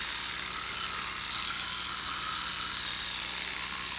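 Electric toothbrush running in use, a steady high buzz whose pitch wavers slightly.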